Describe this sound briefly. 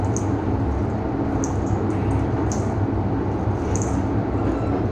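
MTR M-Train electric multiple unit running, heard from inside the passenger car: a steady low rumble of the train under way.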